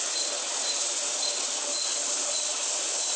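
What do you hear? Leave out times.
Insect chirping.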